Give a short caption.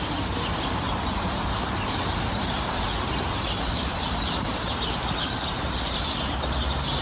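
Small birds chirping repeatedly over a steady low background rumble.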